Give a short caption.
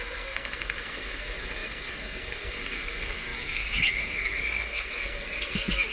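Electric indoor go-kart running at speed: its motor whine rises in pitch again and again as it accelerates out of each turn, with tyres squealing through the corners.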